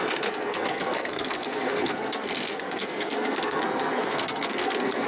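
Heavy rain pelting a moving car's roof and windshield, a dense, continuous patter of sharp hits heard from inside the cabin.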